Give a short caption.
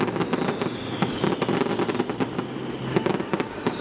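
A fireworks display: a dense run of bangs and crackling shell bursts.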